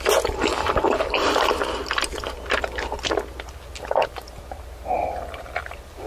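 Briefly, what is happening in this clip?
Close-miked chewing of rare roast meat with a browned crust: wet, smacking mouth sounds and crisp crunches coming fast and unevenly.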